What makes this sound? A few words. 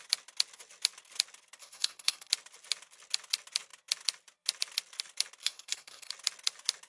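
typewriter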